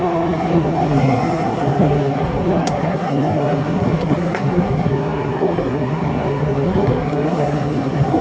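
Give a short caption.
Inside a JR Central 373 series electric train running along the line: a steady rumble and hiss of the running gear.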